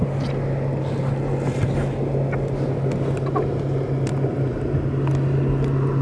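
Boat's outboard motor idling with a steady low hum, with a few sharp clicks and knocks from the net and fish being handled on the riveted metal deck.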